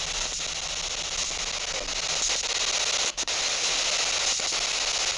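SBox spirit box sweeping through radio frequencies, giving a steady loud hiss of static broken by a few brief dropouts as it jumps between stations.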